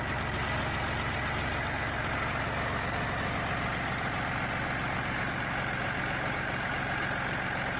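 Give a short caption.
Massey Ferguson 135 tractor engine idling steadily.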